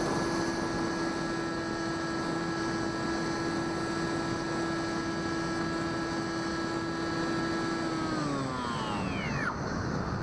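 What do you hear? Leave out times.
Bixler 2 RC plane's brushless electric motor and pusher propeller whining at a steady pitch over rushing wind on the onboard microphone.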